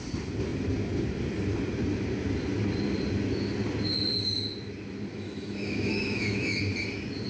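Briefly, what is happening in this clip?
Hopper wagons of a freight train rolling past on the rails just behind its Pacific National TT-class diesel locomotives.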